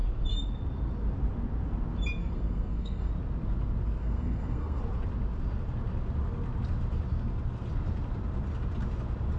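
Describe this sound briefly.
A long escalator running: a steady low rumble of its machinery and moving steps.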